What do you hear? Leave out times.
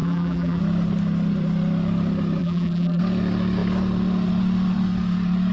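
Polaris Sportsman 850 ATV's twin-cylinder engine running at a steady, even pitch under way.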